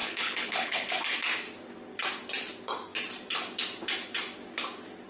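A utensil clicking rapidly against a small bowl as an egg is beaten, then slower separate taps through the second half.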